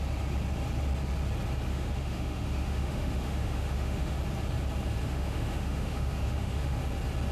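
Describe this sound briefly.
Helicopter in cruising flight heard from inside the cabin: a loud, steady drone of engine and rotors, heaviest at the low end, with several steady tones above it.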